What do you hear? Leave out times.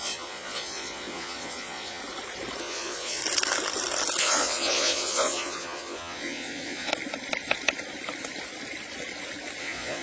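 Two cleavers chopping parsley and red peppers on a wooden board.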